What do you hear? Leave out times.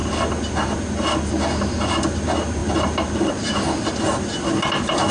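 Wrench backing a large bolt out of a Corvair's oil cooler by hand: many small irregular clicks and scraping of metal on metal.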